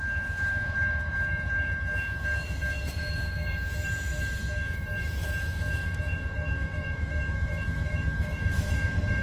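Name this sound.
passenger train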